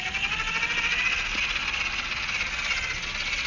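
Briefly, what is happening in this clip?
Small RC crawler's electric motor and two-speed gearbox whining as it drives through snow. The pitch wavers up and down as the throttle and load change.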